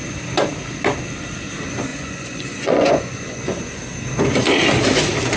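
Handling sounds in a kitchen beside a pan of heating oil: two light clicks about a second apart, a heavier knock about two and a half seconds in, then a second or so of rustling and scraping near the end.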